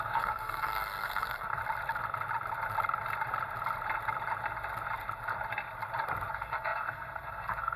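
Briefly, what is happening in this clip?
Side-by-side off-road vehicle's engine running steadily as it drives over a dirt and rocky trail, with a few brief knocks and rattles.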